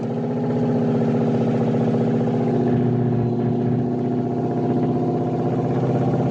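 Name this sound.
truck engine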